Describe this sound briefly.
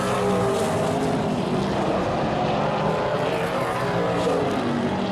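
A field of super late model stock cars racing on a short oval track, their V8 engines running hard.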